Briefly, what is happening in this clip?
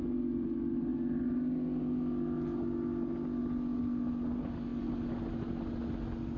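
Boat's outboard motor running at a steady speed, a constant low hum.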